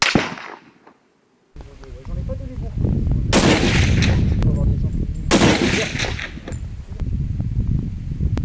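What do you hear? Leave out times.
Hakim semi-automatic rifle in 8x57 IS firing single shots.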